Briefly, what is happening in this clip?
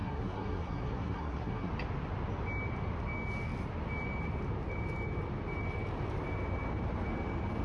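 Diesel bus and coach engines running as the vehicles manoeuvre.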